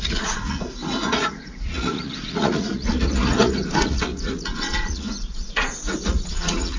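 A new drive belt being worked by hand onto the pulleys of a stopped Caterpillar 3304 diesel engine: irregular rubbing, scraping and clicking of rubber on metal.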